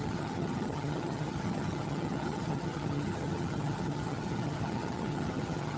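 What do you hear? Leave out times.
Steady background room noise: an even low hum and hiss with no distinct events.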